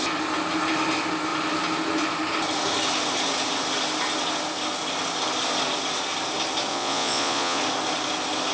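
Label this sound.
waste grinder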